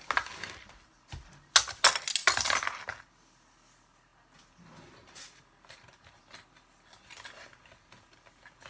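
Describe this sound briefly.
Spoons and a utensil scraping and clinking in a plastic mixing bowl as butter is mixed into flour for a pie crust, in irregular bursts.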